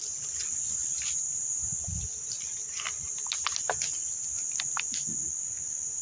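Steady high-pitched chorus of insects, such as crickets, with a quick run of four sharp clicks about three and a half seconds in.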